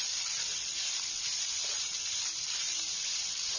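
Shredded chicken sautéing in olive oil in a frying pan while being stirred with a silicone spatula: a steady sizzling hiss with faint scrapes of the stirring.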